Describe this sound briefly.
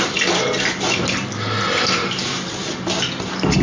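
Maseto 24mm badger shaving brush working wet soap lather over a face: soft, irregular wet brushing strokes.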